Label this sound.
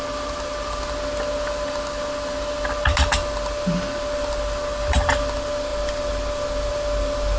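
computer keyboard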